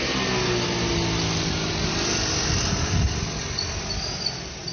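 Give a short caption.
Moped's small engine running as it goes by on the street.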